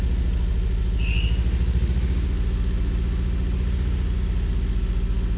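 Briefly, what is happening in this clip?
Tractor engine running steadily as it pulls a field roller over newly sown grass, with an even low firing pulse.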